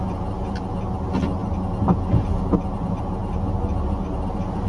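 Steady low hum of a running vehicle engine, with a few faint clicks in the middle.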